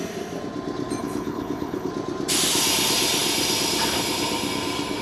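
Red Meitetsu electric commuter train moving slowly past the platform, its running gear sounding steadily. A loud hiss of air starts abruptly about two seconds in and carries on.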